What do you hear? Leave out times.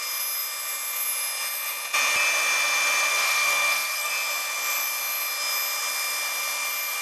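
Band saw running and slicing thin strips off a laminated maple and redheart board.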